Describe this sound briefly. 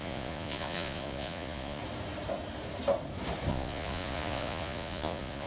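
Steady machinery rumble and rushing sea noise on a fishing vessel's working deck, with a few sharp metal knocks and clanks.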